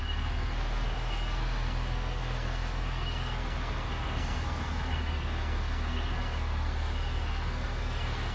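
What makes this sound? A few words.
reversing alarm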